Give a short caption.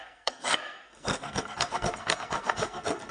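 Wooden hammer handle being shaped by hand, with repeated scraping and rasping strokes on the wood.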